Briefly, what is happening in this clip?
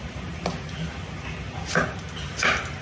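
Kitchen knife cutting through an onion and striking a wooden cutting board: about eight sharp knocks at uneven intervals.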